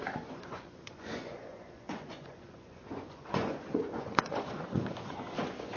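Footsteps and scattered knocks and clicks from moving about on a debris-strewn floor, with one sharp click about four and a half seconds in.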